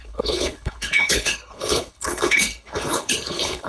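Metal spoons clinking and scraping against ceramic soup bowls in quick repeated strokes, about two a second, several with a short bright ring; the sound cuts off shortly before the end.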